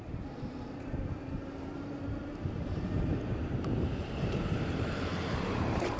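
Wind rushing over the microphone and road noise from a moving electric bicycle, with traffic noise building to its loudest a little past halfway through.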